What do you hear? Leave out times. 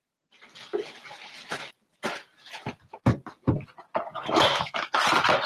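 Cardboard blaster box of trading cards being torn open by hand and its foil packs pulled out.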